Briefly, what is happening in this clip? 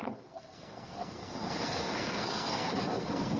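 Skis sliding and scraping over groomed snow on a downhill run, with wind buffeting the microphone. The noise rises and falls.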